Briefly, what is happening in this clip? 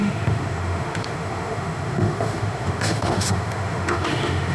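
Sharp plastic clicks and knocks as a Samsung Galaxy J2 (2016) phone is opened by hand: the snap-on back cover is unclipped and the battery lifted out, and the parts are set down on the bench. About ten scattered clicks over a low steady hum.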